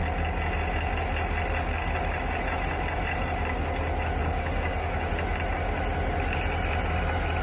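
Diesel passenger train running with a steady, even low rumble.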